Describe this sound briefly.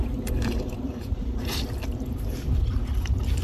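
Scattered scraping and crunching noises over a steady low rumble.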